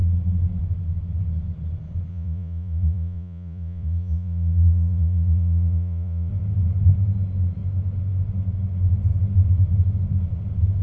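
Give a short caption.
Low, steady rumble of a 2016 Toyota Tacoma TRD Sport 4x4 pickup, heard from inside the cab as it climbs a rough dirt trail.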